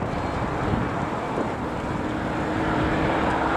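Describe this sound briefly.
Class 37 diesel locomotives' English Electric engines running, a steady loud rumble.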